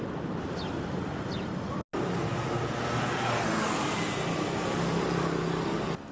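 Street traffic noise: a steady hum of motor vehicles, with an engine running steadily. The sound cuts out for a moment about one and a half seconds in and comes back slightly louder.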